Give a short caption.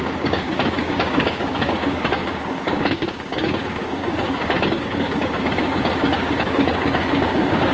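Harley-Davidson 1340 cc V-twin motorcycle engine running.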